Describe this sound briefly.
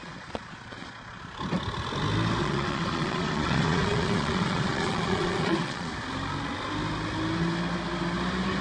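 Kubota M6040 diesel tractor engine running.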